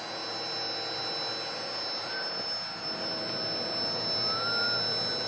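Robot-mounted high-speed milling spindle running steadily during a finishing pass: a constant high whine over a rushing hiss, with a few brief, faint glides in pitch as the arm moves the cutter along the part.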